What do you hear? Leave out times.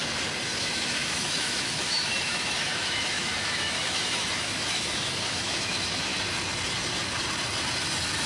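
Double-stack container train rolling past, with steady wheel and rail noise.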